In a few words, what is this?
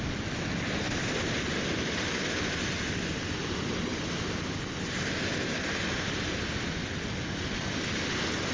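ocean waves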